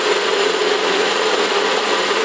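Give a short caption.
900 W Nutribullet Pro blender motor running steadily at full speed, blending ice, banana and coconut milk into a smoothie.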